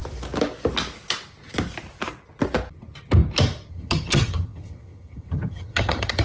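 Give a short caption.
Household supplies being put away on cabinet shelves.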